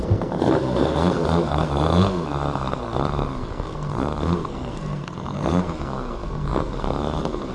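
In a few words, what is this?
model airplane engine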